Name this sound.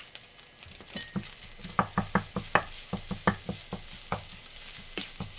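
frying pan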